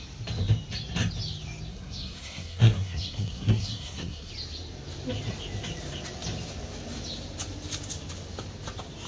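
Thumps and knocks from a toddler handling the rotating painted cylinders of a playground picture-puzzle wall. The loudest come at the start and about two and a half seconds in, with short high chirps through the first half.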